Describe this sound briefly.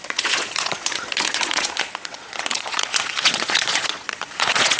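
Bubble wrap and plastic packaging crinkling and rustling in irregular handfuls as parts are unpacked from a cardboard box.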